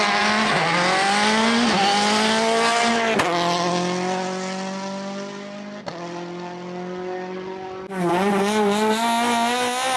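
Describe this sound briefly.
A run of rally car engines at full throttle. The pitch climbs through each gear, drops sharply at every shift and falls away as each car passes.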